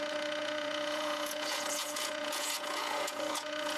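Drill press running with a steady motor hum while its step drill bit cuts holes through a white plastic sheet, the scraping noise of the cut coming and going on top of the hum.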